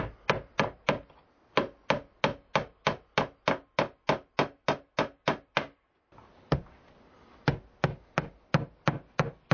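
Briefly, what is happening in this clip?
Wooden trim boards knocking and clattering as they are handled and fitted into a window frame.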